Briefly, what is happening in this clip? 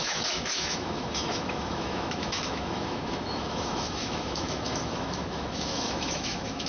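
Lab equipment handled at a bench.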